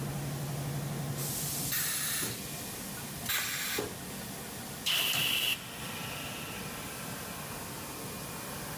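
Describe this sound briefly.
Pneumatic cutting-off machine on a rubber extrusion line cycling.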